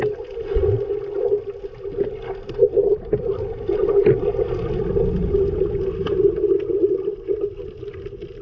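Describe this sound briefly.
Underwater sound of a boat engine: a steady hum carried through the water, with gurgling bubbles and scattered clicks.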